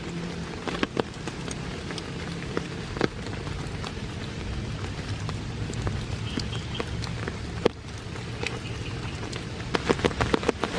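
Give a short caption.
Steady rain falling in a forest, pattering on leaves and the wet ground with many close, sharp drop ticks.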